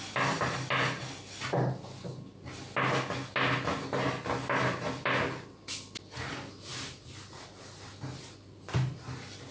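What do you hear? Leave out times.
Irregular taps, knocks and rubbing of hands patting and pressing a ball of börek dough flat against a floured countertop.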